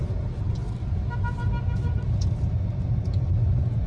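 Inside a car's cabin, a steady low engine and road rumble while the car runs, with a short steady pitched tone lasting under a second about one and a half seconds in.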